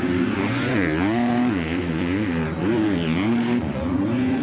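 Motocross race bike's four-stroke engine revving hard, its pitch dropping and climbing again several times as the throttle is closed and reopened around the track.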